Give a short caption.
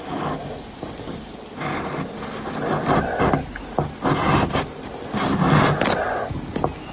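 A black oil pastel rubbed across paper in irregular scratchy strokes.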